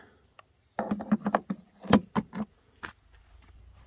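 A quick run of light clicks and knocks about a second in, the sharpest about two seconds in and a last one near three seconds. The clicks are from hands working the red plastic housing and spark plug access cover of a petrol inverter generator that is not running.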